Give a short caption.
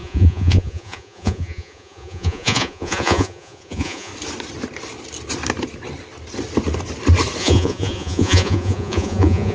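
Scissors snipping through plastic strapping on a cardboard carton, sharp clicks and snaps. Later the cardboard flaps are pulled open and plastic snack bags inside rustle and crackle as they are handled.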